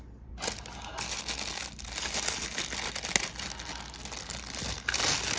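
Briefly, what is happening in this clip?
Watch packaging being unwrapped by hand: scattered light rustles.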